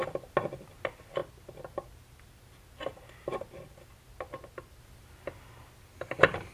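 Light metal-on-metal clicks and clinks, irregular, as the camshaft and its gear are seated in a Honda GX160 crankcase and meshed with the crankshaft gear. A louder cluster of clicks comes near the end.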